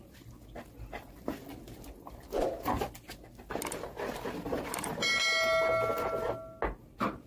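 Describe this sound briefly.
A hand stirring wet white powder with water in a plastic bowl: faint scraping, squishing and small knocks against the bowl.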